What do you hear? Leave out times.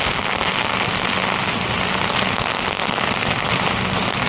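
Heavy rain falling steadily, with many sharp raindrop hits close to the microphone.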